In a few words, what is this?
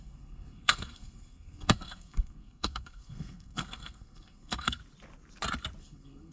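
tapping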